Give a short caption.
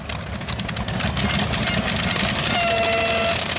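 Multi-engine modified pulling tractor's supercharged V8 engines running loud at full throttle under load.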